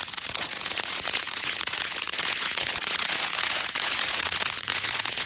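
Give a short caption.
Ground fountain firework spraying sparks.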